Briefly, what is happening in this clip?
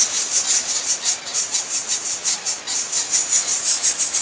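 Nestlings squeaking from their nest.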